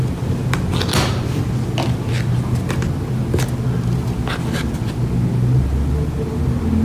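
Tarot cards being handled and flipped: faint soft flicks and slides of card stock, with one sharper click a little over half a second in, over a faint low hum.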